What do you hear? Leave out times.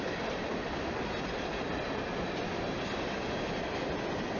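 Freight train cars rolling past at speed: a steady rumble and clatter of steel wheels on the rails.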